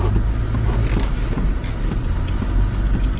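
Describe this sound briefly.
Pickup truck crawling over a rocky dirt trail, heard from inside the cab: a steady low engine and drivetrain rumble with scattered knocks and crackles of tyres rolling over rock and gravel.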